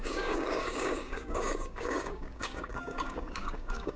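Close-miked eating of whole small octopus: wet chewing, sucking and lip-smacking, with many irregular sharp clicks and squelches as the tentacles are bitten and pulled apart.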